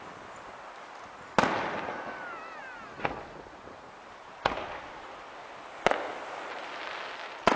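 Aerial fireworks shells bursting: six sharp bangs about every one and a half seconds, one of them softer, each trailing off in echoes. A brief whistling glide follows the first bang.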